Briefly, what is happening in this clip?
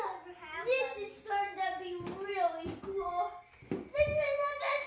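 A young child's high voice, vocalizing in drawn-out, sliding tones that the recogniser did not catch as words, with a few clicks and knocks of toy handling.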